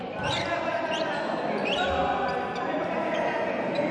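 Sneakers squeaking on an indoor court floor: three short rising squeaks in the first two seconds and a few fainter ones after. Players' and onlookers' voices echo in the gym hall throughout.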